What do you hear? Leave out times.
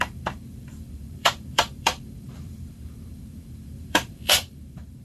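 Sharp plastic clicks and taps from a 1978 battery-powered toy car launcher being pressed and worked by hand, coming in small groups of two or three.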